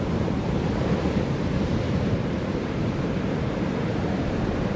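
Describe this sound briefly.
Surf breaking and washing up a sandy beach: a steady, loud rush of ocean waves.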